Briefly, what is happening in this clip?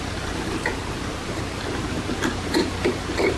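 Whittling knife paring small cuts into a basswood figure.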